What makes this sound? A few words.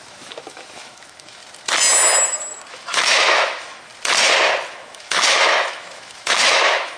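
revolver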